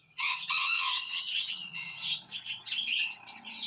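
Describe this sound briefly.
Several kinds of small songbirds in an aviary chirping and singing at once: a busy, overlapping chorus of short high chirps and trills, with a few brief lulls.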